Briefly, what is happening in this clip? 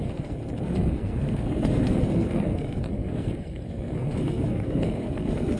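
Mountain bike descending fast over a rough gravel and dirt trail, heard from a GoPro riding along: a continuous rumble and rattle of tyres on loose stones and the bike shaking. A few sharp knocks stand out from hits on the trail.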